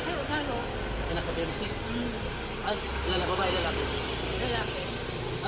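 Indistinct talking, with the low rumble of a motor vehicle's engine passing in the street from about a second in until near the end.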